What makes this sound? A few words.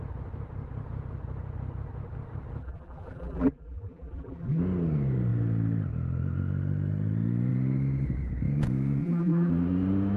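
motorcycle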